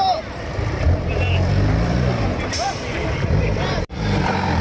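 Off-road buggy engine revving hard and unevenly under load as its large mud tyres dig into a muddy climb, with people shouting over it. The sound drops out for an instant a little after three and a half seconds in.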